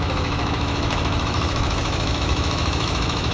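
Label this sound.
bird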